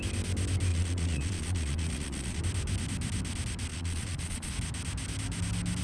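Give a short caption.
Ghost-hunting app (GhostTube) playing spirit-box static: a steady hiss of white noise with a heavy low rumble underneath, chopped by a fast, regular flicker.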